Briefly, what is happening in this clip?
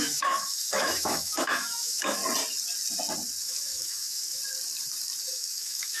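Boiled potato cubes frying and sizzling in oil in a nonstick frying pan, stirred with a spoon that scrapes and knocks against the pan at irregular moments.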